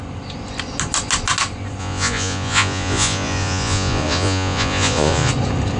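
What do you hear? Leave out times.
Hard plastic toy figures and their clear plastic packaging being handled: scattered clicks and taps.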